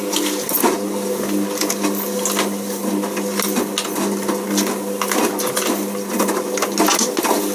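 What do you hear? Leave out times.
Hoover Optima OPH714D washing machine's drum motor running a wash tumble in the early load-sensing stage of a cotton pre-wash, a steady motor hum with scattered clicks and knocks.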